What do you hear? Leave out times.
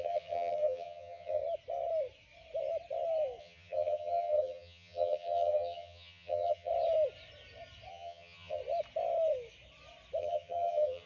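Spotted dove cooing over and over.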